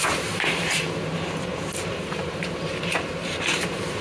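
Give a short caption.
Paper pages of a user manual booklet being handled and turned: a few short rustles and crinkles.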